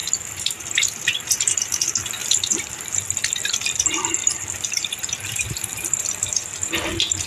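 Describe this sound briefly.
Water dripping and splashing faintly as raw chicken pieces are rubbed and rinsed by hand in a plastic colander, in small irregular splashes.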